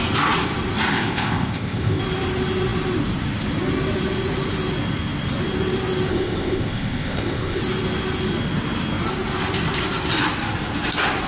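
Automatic spray-painting line for cabinet doors running: the reciprocating spray guns hiss in repeated bursts of a second or two as they sweep across the panels. Under it is a steady machine hum and a motor tone that breaks off briefly between sweeps.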